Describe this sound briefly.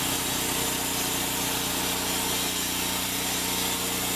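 Homemade band sawmill running steadily, its small gasoline engine driving the band blade through a log.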